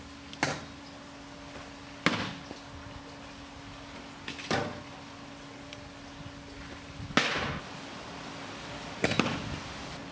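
Small thrown balls striking the wooden fence and ground: about five sharp knocks a couple of seconds apart, the last two close together, over a steady low hum.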